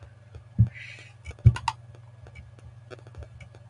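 A few quiet computer mouse clicks, the strongest about a second apart, over a low steady hum.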